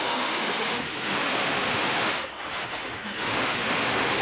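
Heavy rain falling on floodwater: an even hiss that dips briefly about two and a half seconds in.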